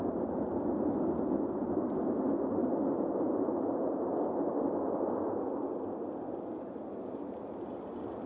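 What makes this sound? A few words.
airliner engine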